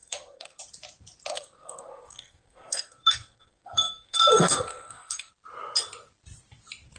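Ceiling fan's glass light shades handled by hand: irregular clicks, knocks and clinks, with a louder clatter about four and a half seconds in that leaves a brief ringing note.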